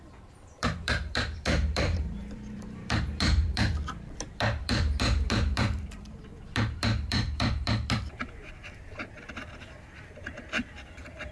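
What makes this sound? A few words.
hammer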